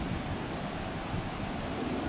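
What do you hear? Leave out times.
Sea surf washing on a beach, with wind rushing and buffeting over the microphone.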